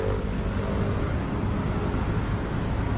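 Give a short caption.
Road traffic.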